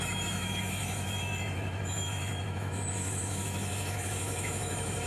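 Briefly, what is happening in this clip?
GT22 diesel-electric locomotive pulling out, its engine running with a steady low drone as it passes.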